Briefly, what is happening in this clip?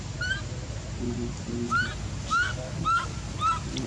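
Infant macaque screaming.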